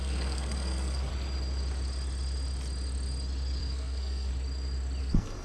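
Insects trilling in a steady high-pitched drone at two pitches at once, over a low steady rumble; the sound cuts off suddenly near the end.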